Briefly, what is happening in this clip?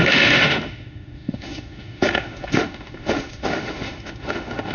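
Rubber-powered slingshot crossbow on a band-driven sled firing a 20 mm steel ball.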